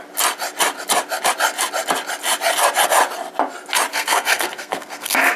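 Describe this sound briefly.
Kitchen knife chopping vegetables on a wooden cutting board.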